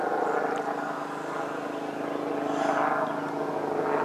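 Distant helicopter droning steadily overhead, its sound swelling and easing a little.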